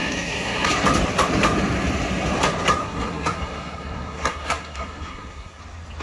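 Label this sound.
steam train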